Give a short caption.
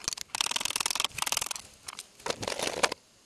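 Hand-tool woodworking at a bench: scattered knocks and clatter of wooden workpieces and tools.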